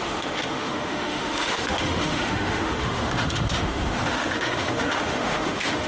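Scattered clicks and knocks of hands and metal parts being handled at a MerCruiser sterndrive's lower unit and propeller, over a faint steady hum.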